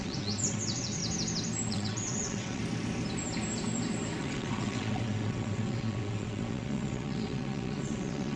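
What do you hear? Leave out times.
Narrowboat's diesel engine running at a steady pitch.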